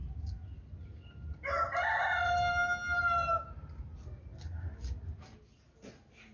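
A rooster crows once, one long call of about two seconds starting a little under one and a half seconds in.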